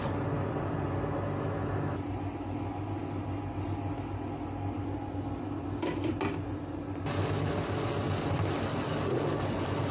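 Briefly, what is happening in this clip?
Liquid is poured from a glass measuring cup into a stainless steel pot of braising spare ribs. A few sharp metal clanks come from the pot and its lid, over a steady background hum.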